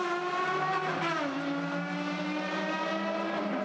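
Ferrari FXX's V12 engine running at a steady note as the car pulls away, its pitch stepping down about a second in and again near the end.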